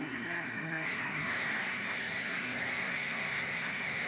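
Modified pulling tractor's engine at full throttle during a pull, holding a steady high pitch. About a second in it grows louder and harsher.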